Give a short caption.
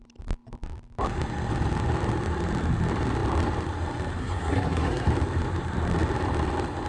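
A few clicks and knocks of handling.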